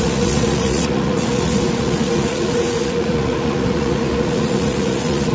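Harder & Steenbeck Grafo T1 airbrush with a 0.15 mm nozzle spraying paint at close range, a steady hiss of air and paint. The hiss stops for a moment about a second in and starts again, with a steady low hum underneath.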